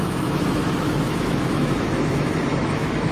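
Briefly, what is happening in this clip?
Diesel semi trucks driving slowly past one after another, with a steady engine drone and tyre noise on the road.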